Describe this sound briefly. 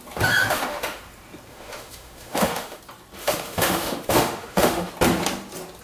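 Foil (Mylar) balloon crinkling and rustling in irregular bursts as a baby grabs and shakes it.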